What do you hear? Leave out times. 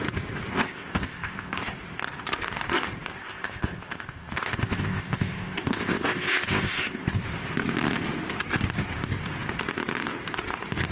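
Aerial fireworks display: a continuous barrage of shell bursts and crackling.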